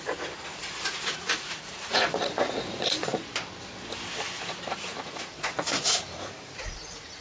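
Light clicks and knocks of plywood jig parts being handled and set down on a wooden workbench, with a few sharper taps about three seconds in and near six seconds.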